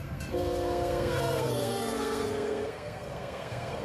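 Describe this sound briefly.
Passenger train approaching and passing over a steady rumble, its locomotive's horn sounding a chord of several notes.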